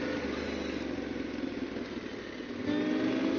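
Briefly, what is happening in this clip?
Motorcycle engine running under way on a dirt track.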